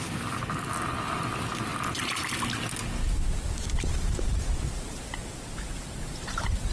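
Water splashing and trickling as a fish takes the float bait and is struck and played at the surface, the splashing heaviest about two and a half seconds in. Sharp clicks and low thumps follow as the rod and line are handled.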